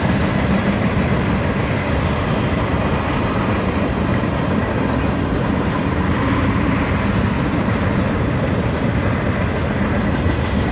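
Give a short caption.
Freight train's cars rolling past steadily, steel wheels running on the rails.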